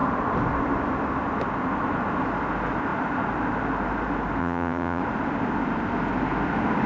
City Road At Night Ambience 2
The ambiance of an inner city street at night.